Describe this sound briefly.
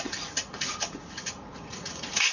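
Hand balloon pump inflating a long clear twisting balloon.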